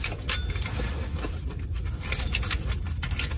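Nylon zip tie being pulled tight, its ratchet giving a few scattered clicks and a quick run of ticks about two and a half seconds in, with light handling of the belt.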